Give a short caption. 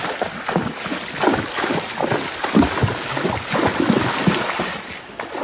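A horse's hooves splashing through a shallow creek, a splash with each stride over the rush of moving water.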